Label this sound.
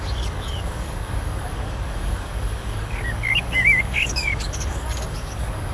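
bird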